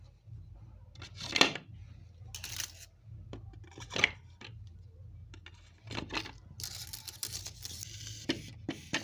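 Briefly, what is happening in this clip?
Dishes and cutlery being handled and set down: irregular clinks and knocks of crockery and utensils, some sharp.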